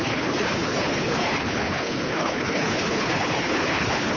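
Fast-flowing floodwater of a river in spate, rushing past in a steady, unbroken noise.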